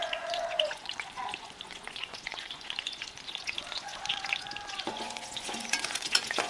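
Sliced garlic and onion frying in lard in a clay cazuela, a steady sizzle with frequent small crackles and pops as they brown.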